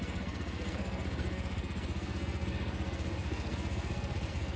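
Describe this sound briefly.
Gasoline engine of a Woodland Mills portable bandsaw sawmill running steadily.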